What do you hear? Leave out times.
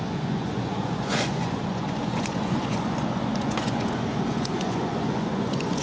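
Scattered dry-leaf crackles and rustles as macaques shift on the leaf litter, over a steady outdoor hiss.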